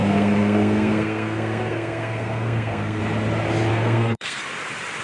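Engine running steadily at a constant speed with a low hum. About four and a half seconds in it cuts off suddenly and gives way to a steady hiss.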